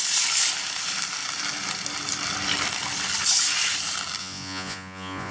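Water poured from a jug into a hot kadai of onions sautéed in oil, sizzling and hissing as it hits the oil. The hiss swells at the start and again about three and a half seconds in, then dies down near the end.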